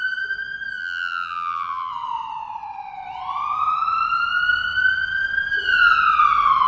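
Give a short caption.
Ambulance siren on a slow wail.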